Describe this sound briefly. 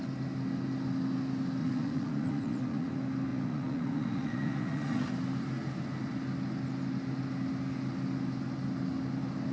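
New Holland self-propelled forage harvester chopping maize, its big engine running steadily under load, with a tractor and trailer running alongside.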